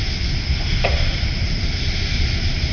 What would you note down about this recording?
A friend and I fought through an hour's worth of briars and brush at night to access this isolated swamp situated in the center of a swamp. This late evening recording was surreal. Here are a few minutes of the 20 minute take. Our beautiful frogs make it work.